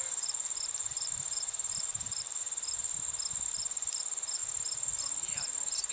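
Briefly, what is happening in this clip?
An outdoor insect chorus: a steady, high-pitched trill from many insects.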